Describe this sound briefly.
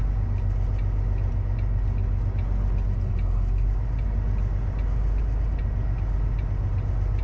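Kenworth W900L heavy-haul truck's diesel engine running at low speed, heard from inside the cab as the rig is slowly manoeuvred.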